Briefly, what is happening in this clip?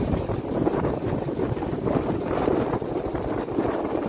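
Indian Railways LHB coaches running along the track: a loud, continuous rumble of steel wheels on rail with a rapid clatter over the rail joints.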